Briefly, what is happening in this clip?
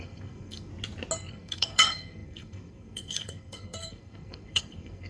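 Metal spoon and fork scraping and clinking against a ceramic plate as the last of the noodles are gathered up. The clinks come irregularly.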